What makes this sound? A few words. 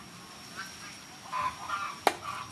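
chicken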